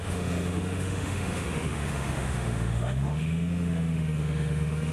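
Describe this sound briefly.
Hennessey Ford GT700's supercharged V8 moving at low speed.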